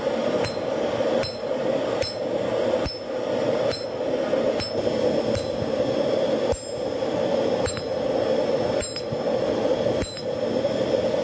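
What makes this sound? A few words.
hammer on anvil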